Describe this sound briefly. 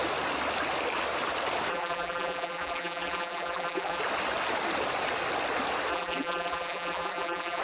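Shallow, rocky stream flowing over stones: a steady, even rush of water.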